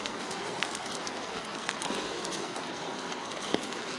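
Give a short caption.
Steady rain falling on a forest floor covered in fallen leaves, an even patter with scattered sharp drop ticks.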